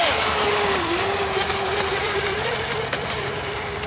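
Sigma Evo RC speedboat running at speed: a high motor whine, loudest at the start, drops in pitch within the first second, then holds steady and slowly fades as the boat runs away, with a hiss of spray at first.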